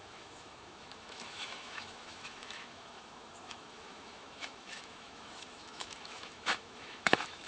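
A spade digging into dry, rooty soil: scattered light scrapes and crunches, then two sharp strikes of the blade near the end, over a steady hiss.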